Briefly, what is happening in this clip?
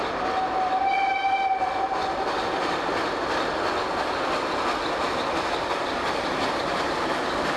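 Harz narrow-gauge 0-4-4-0 Mallet steam locomotive 99 5906 approaching with its train, its working and running noise growing steadily louder.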